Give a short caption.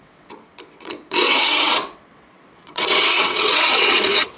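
Flat steel file drawn along the tops of a hand saw's teeth in three strokes, the last one longer: jointing the teeth down to one uniform height.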